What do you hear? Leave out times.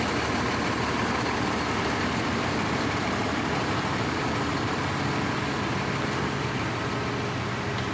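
Diesel engine of a Sutphen custom fire pumper idling steadily.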